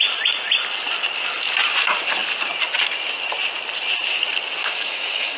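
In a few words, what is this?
bird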